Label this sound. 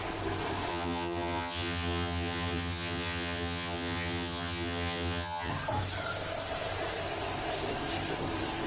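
water tap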